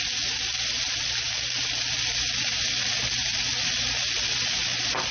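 Diced onion, carrot and celery sizzling steadily in a frying pan, with a single sharp click about five seconds in.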